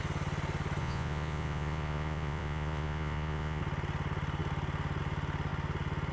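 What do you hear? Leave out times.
Gas engine of a Norwood portable band sawmill running steadily while the bandsaw blade cuts along a log, the sawhead pushed by hand.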